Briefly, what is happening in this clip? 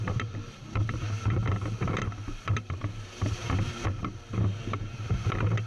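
Stand-up jet ski's engine running hard through tight carving turns, a steady drone with its pitch shifting a little as the throttle changes. Water rushes, sprays and slaps against the hull throughout.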